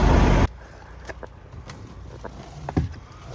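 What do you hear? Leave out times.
Steady road and wind noise from a vehicle towing a car-hauler trailer at highway speed.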